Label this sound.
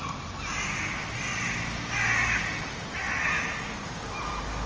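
bird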